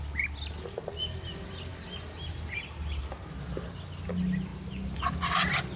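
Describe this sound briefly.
Muscovy ducks feeding from a tub of black soldier fly larvae and fermented mash.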